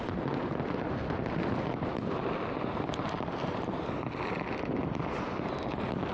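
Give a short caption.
Fireworks and firecrackers going off in many places at once: a dense, unbroken crackle of overlapping bangs and pops.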